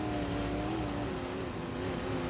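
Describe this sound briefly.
Demolition derby car's engine, heard from inside the stripped cabin, revving up and down repeatedly as the car drives and maneuvers, its exhaust pipes standing straight up through the hood.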